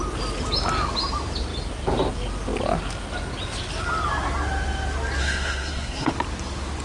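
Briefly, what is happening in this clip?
Baby macaques making repeated high, wavering squeals and coos as they grab at fruit.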